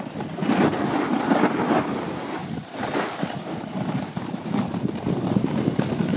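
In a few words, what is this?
snowboard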